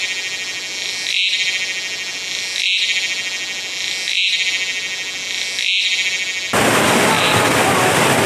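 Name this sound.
stream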